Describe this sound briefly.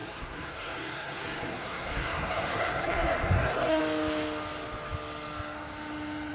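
Electric motor and propeller of an MXS aerobatic radio-controlled model airplane whining in flight at a steady pitch.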